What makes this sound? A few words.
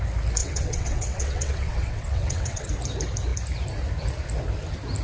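animal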